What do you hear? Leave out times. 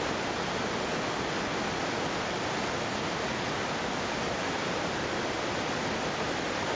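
Whitewater of the Rogue River churning through a narrow dark-rock channel: a loud, steady rush of water that does not change.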